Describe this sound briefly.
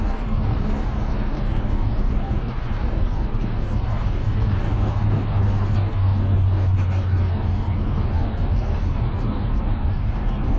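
Engine and road noise inside the cab of an old truck being driven: a steady low drone that swells and eases with the throttle.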